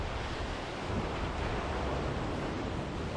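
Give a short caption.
Sea waves surging and breaking over a sandstone rock ledge, a steady wash of surf with wind buffeting the microphone.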